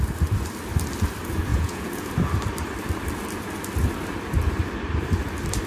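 Onion-tomato masala with spice powder sizzling in oil in a metal pan while it is sautéed, a metal spoon stirring and scraping it around with irregular knocks and clicks against the pan.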